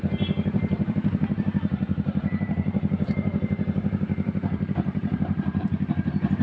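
A Yamaha sport bike's engine idling steadily, with an even, rapid pulsing beat.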